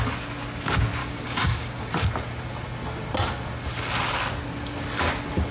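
Knife chopping leafy greens on a plastic cutting board: single sharp knocks at uneven intervals, spaced from about half a second to two seconds apart, over a steady low hum.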